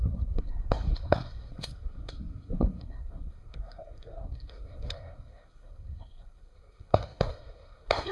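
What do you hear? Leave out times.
Handgun fire on a practical-shooting stage.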